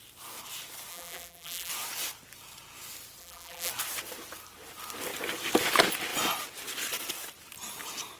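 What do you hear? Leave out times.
Irregular rustling and scuffing.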